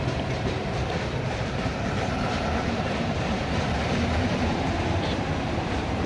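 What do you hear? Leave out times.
Freight cars of a BNSF local train rolling past: steady wheel rumble and rail clatter.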